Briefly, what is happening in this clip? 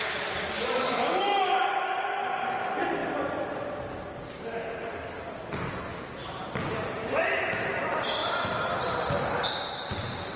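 Live basketball in a large gym: the ball bouncing on the wooden court amid players' voices calling out, all echoing in the hall.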